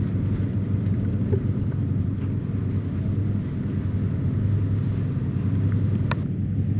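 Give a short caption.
Engines of large sportfishing boats motoring past through the inlet.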